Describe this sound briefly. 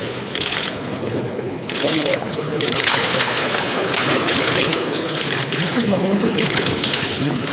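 Press cameras' shutters firing in short bursts of rapid clicks, over steady background chatter of a crowd.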